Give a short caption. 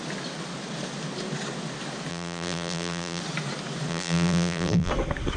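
Footsteps and scattered snaps and crackles of brush while walking through thick bush.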